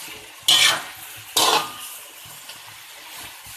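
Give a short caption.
A metal spatula scraping and clanking against a steel wok during stir-frying, in irregular strokes with a metallic ring on many of them, over a faint sizzle of the frying food.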